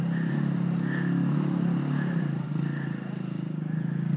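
Enduro dirt bike engine running and revving unevenly, its pitch rising and falling with a dip about three seconds in.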